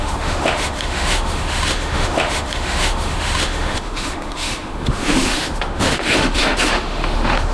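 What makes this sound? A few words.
hands rubbing meat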